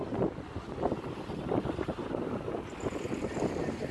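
Traffic noise of a police convoy of vans, a patrol car and motorcycles driving off: engines and tyres in a steady rough rumble, with wind buffeting the microphone.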